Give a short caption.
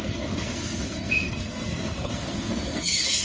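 Wisconsin & Southern freight cars rolling past: a steady low rumble of steel wheels on the rails.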